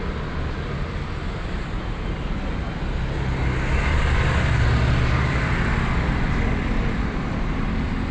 Sec., Douyuan Rd., Erlin Township - At the intersection
At the intersection, Entrance in traditional markets, Traffic Sound, Zoom H4n+ Soundman OKM II